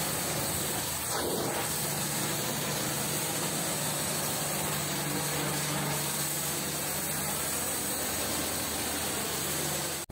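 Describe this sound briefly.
High-pressure water jet spraying steadily onto a truck, a constant hiss.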